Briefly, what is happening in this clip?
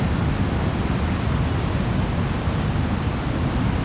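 Steady, even rushing noise with no distinct events or tones in it.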